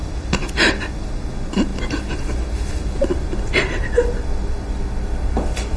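Soft, brief breaths and gasps, one every second or two, over a faint steady low hum.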